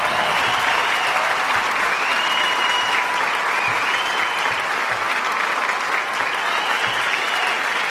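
A large audience applauding steadily. Through the clapping, a high tone slides up and holds, again and again.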